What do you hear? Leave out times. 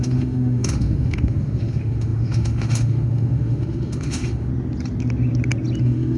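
Cat crunching dry kibble from a stainless steel bowl: irregular sharp clicks of chewing and kibble against metal, over a steady low hum.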